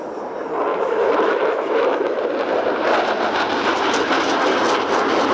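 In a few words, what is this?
jet aircraft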